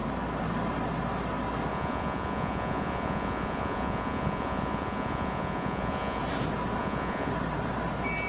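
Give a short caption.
An electric commuter train heard from inside its front cab, standing or just starting off.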